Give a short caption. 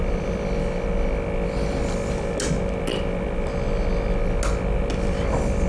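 Steady electrical hum and hiss of room and microphone noise, with a faint high whine and a few short sharp clicks.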